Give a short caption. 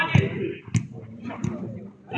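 A football being kicked on artificial turf.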